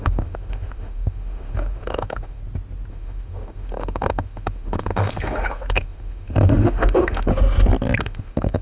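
Muffled underwater sloshing and gurgling heard through a submerged camera as a hand and a bass move in shallow water, over a steady low rumble with scattered clicks and knocks. Several longer surges of churning water come in the second half, the last one near the end.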